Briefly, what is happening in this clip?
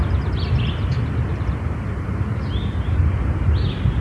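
Small birds chirping again and again over a low steady rumble.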